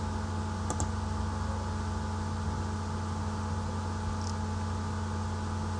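A steady low electrical hum with hiss on the recording, broken by a few light computer clicks: a quick pair about a second in and one more at about four and a half seconds.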